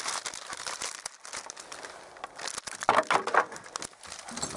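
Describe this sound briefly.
Handling noise.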